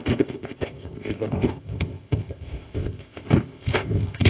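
Plastic drain-line nut being unscrewed from a garbage disposal's threaded outlet by hand: rubbing and creaking of plastic and pipe handling, with a few sharp clicks in the second half.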